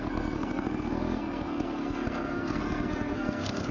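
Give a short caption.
Beta trials motorcycle engine running steadily as the bike is ridden along a rough trail.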